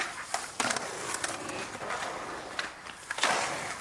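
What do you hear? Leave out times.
Skateboard wheels rolling hard on concrete, broken by sharp clacks of the board snapping and landing.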